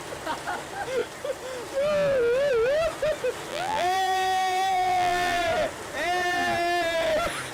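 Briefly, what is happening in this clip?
Excited wordless shouting and yelling from a group of people.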